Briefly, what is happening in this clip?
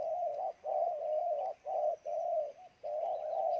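Spotted dove cooing in the soft, repeated "gù" call. Spaced coos come first.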